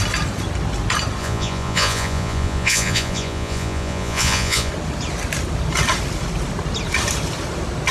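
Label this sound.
garden tool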